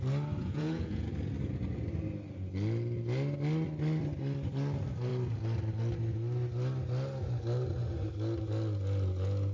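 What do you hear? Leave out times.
An old SUV's engine, running with the bonnet open, is revved repeatedly from the driver's seat. It climbs and drops several times.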